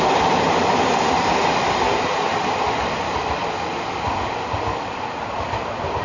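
Nankai electric commuter train pulling out of the platform and moving away, its wheels running on the rails with a clickety-clack; the noise fades steadily as it recedes.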